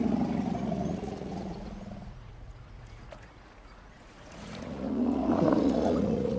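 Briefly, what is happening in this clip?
African elephants calling.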